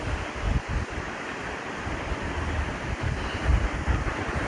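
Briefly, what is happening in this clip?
Rough outdoor field audio: wind buffeting the microphone and indistinct voices, with abrupt jumps in the sound where the footage is cut.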